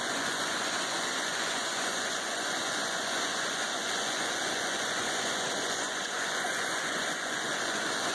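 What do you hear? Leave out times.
Small waves washing over a shallow sandy beach edge, a steady hiss of moving water with no distinct breaking surges.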